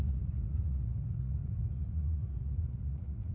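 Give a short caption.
Bus driving, heard from inside the passenger cabin: a steady low engine and road rumble, with a few faint light ticks.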